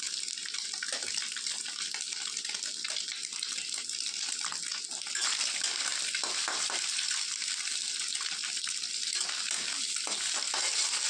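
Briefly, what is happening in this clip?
Scrambled eggs sizzling steadily in a steel kadai as a steel spatula stirs them, with frequent clicks and scrapes of the spatula against the pan.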